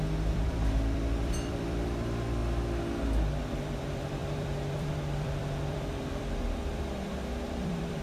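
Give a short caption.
Alexander Dennis Enviro200 bus heard from inside the rear saloon while under way: the diesel engine drones, its pitch rising and dropping several times as it pulls away and changes speed, over a steady whine from the engine cooling fan.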